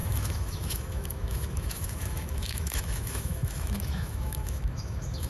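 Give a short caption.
Rubber-gloved hand handling oyster mushrooms on a log.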